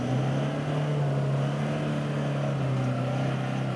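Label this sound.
pickup engine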